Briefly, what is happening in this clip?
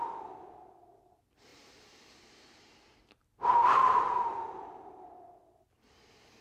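A man doing double exhale pranayama breathing: a quiet inhale through the nose.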